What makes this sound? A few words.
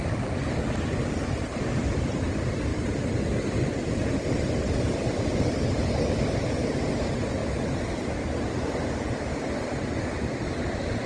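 ocean waves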